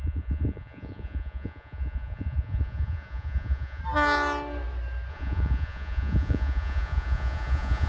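V/Line N-class diesel-electric locomotive approaching with a passenger train. Its engine rumble grows louder, with one short horn blast about four seconds in and rising rail and engine noise near the end as the train draws close.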